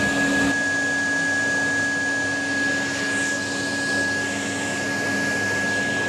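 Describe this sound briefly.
Numatic tub vacuum cleaner running steadily: a constant motor whine over the rush of air through the hose.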